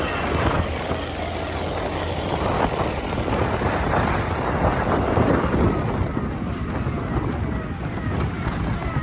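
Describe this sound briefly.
Riding a two-wheeler through city traffic: steady engine, road and wind noise.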